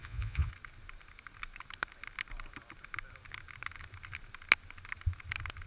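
Raindrops tapping irregularly on the helmet camera's housing, many small sharp ticks, over a steady low rumble.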